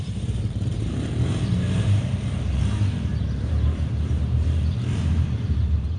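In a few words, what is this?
traffic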